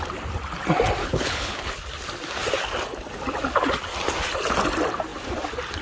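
Wooden canoe paddles pulling through calm water, with a few soft splashes and swishes as the blades dip and stroke. A low rumble of wind on the microphone runs underneath.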